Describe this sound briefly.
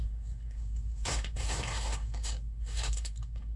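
Small plastic zip-lock bag of frosted beads being handled.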